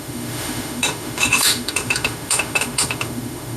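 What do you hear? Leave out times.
Small metal cylinder-head parts clinking and tapping against each other as they are handled, in two quick clusters of light ringing clicks.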